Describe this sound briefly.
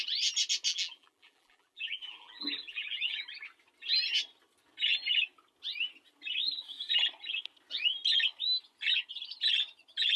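Budgerigars chattering and warbling: a busy run of chirps mixed with stretches of rapid clicking notes.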